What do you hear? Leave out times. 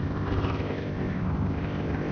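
A stream of V-twin cruiser motorcycles riding past at parade pace, their engines running in one loud, overlapping sound, with the pitch of each bike falling as it goes by.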